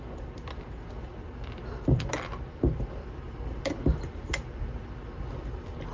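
A silicone spatula stirring urad dal batter with ice cubes in a steel pot: the ice and spatula knock against the pot in a few irregular clicks, the loudest two about one and a half and two and a half seconds in.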